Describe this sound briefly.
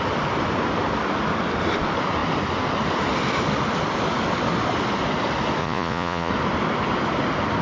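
River rapids rushing over rocks.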